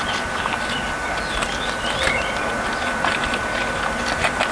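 Steady hiss with a faint constant high tone, and scattered faint chirps and small clicks over it.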